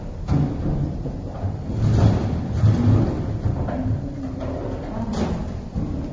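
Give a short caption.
Calves mooing several times, with a few sharp knocks scattered among the calls.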